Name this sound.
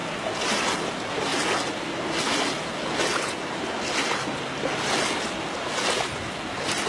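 wading footsteps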